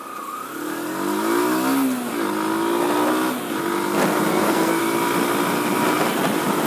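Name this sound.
motorcycle engine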